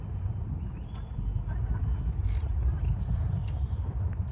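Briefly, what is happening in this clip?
Outdoor ambience.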